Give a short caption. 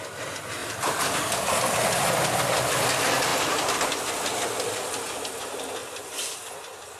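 ČSD class 310 ('Kafemlejnek') steam tank locomotive, number 310.072, passing at speed with exhaust beats, steam hiss and wheels clattering over the rail joints.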